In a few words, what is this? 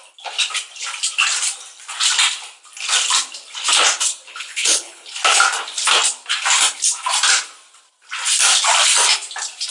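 water splashing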